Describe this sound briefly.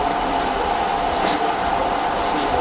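Steady background noise with a constant mid-pitched hum, unchanging throughout.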